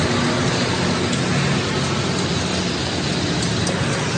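An engine running steadily with a low rumble, and a sharp knock right at the end.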